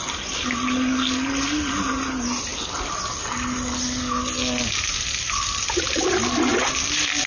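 Running water with a steady rushing hiss, growing louder with a few sharper splashes near the end.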